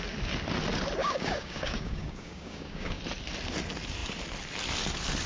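Motorcycle cover fabric rustling and crackling as it is pulled down over a dirt bike's front wheel.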